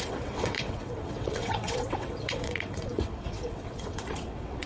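Puppies nosing and digging in a planter of potting soil: faint soft rustling with a few short, sharp little clicks.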